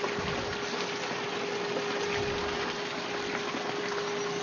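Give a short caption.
Shallow stream trickling and splashing over rocks, a steady water noise, with a steady hum under it.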